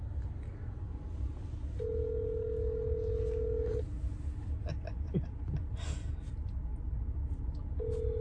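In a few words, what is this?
ringback tone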